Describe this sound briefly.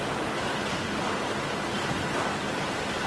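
Tinplate processing machinery running: a steady mechanical rumble and clatter of roller lines, its tone shifting abruptly a few times.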